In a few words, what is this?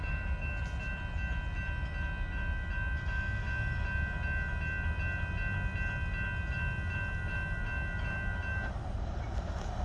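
crossing bell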